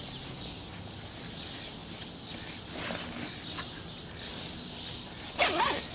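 Birds calling over outdoor riverbank ambience, with the rustle of a nylon weigh sling being handled on a padded unhooking mat. A brief, louder call stands out about five seconds in.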